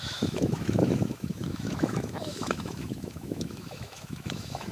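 Shallow pond water splashing and sloshing in small, irregular splashes as children wade and paddle through it.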